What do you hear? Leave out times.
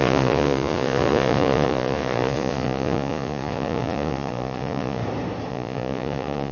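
Commuter train passing overhead on an elevated steel railway bridge, a loud, steady rumble.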